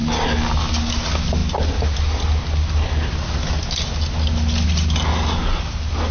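Rock climber's hands and gear on the rock: a few short scuffs and clicks, such as quickdraws clinking on the harness, over a steady low rumble on the camera microphone.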